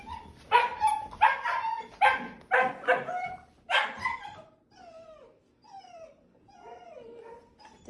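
Labradoodle puppy barking: a run of about six sharp yaps over some three seconds, then softer whines that fall in pitch.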